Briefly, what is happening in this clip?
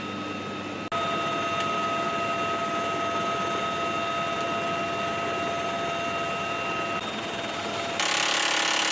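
Helicopter turbine whine and rotor noise inside the cabin.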